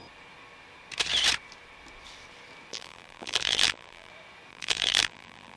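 A camera shutter firing three times, a couple of seconds apart, as full-length photos are taken.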